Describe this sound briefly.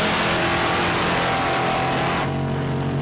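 Supercharged Holden drag car's engine at full throttle.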